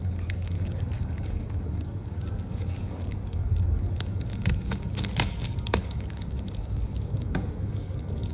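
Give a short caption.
Plastic courier mailer bag being handled and crinkled, a continuous rustle broken by many small crackles and a few sharp clicks.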